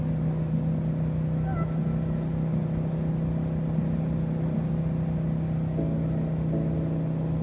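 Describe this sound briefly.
Jet boat running at speed: a steady engine drone, with water rushing in the wake.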